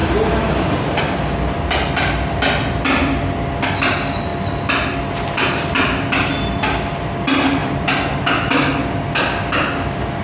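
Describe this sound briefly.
Marker pen writing on a whiteboard: irregular taps and strokes of the tip on the board.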